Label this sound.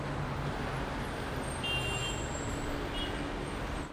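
motorcycle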